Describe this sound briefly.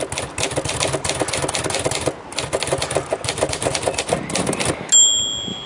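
Manual typewriter typing: a fast clatter of keys striking.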